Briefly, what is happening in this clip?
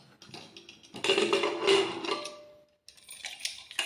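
A United aluminium pressure cooker lid being unlocked and lifted off after the pressure has dropped.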